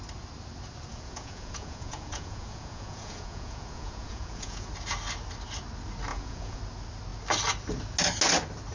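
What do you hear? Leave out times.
Scattered clicks and light metallic taps of hand tools on a vintage Stihl S10 chainsaw while it is being put back together.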